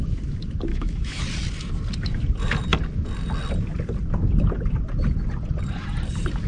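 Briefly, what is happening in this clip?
Wind rumbling on the microphone, with scattered clicks and brief rustling as a fishing reel is worked against a hooked fish and a landing net is picked up.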